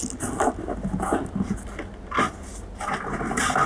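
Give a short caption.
Footsteps crunching in snow.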